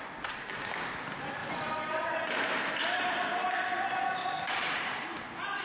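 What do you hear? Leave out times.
Ball hockey play on a hardwood gym floor: sharp clacks of sticks and the ball hitting the floor and each other, with players' voices calling out, echoing in the hall.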